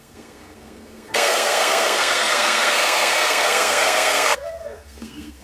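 Handheld hair dryer switched on about a second in, blowing steadily for about three seconds, then switched off abruptly.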